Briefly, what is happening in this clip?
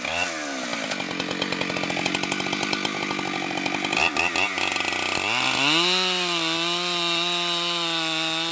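Two-stroke chainsaw ripping lengthwise through a log to cut a plank, the engine running at high revs.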